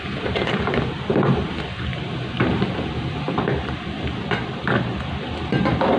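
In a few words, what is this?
spatula stirring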